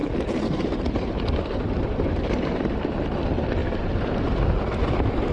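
Mountain bike riding a dirt trail: steady rushing wind noise on the action camera's microphone mixed with tyre rumble and small rattles and clicks, building slightly in loudness.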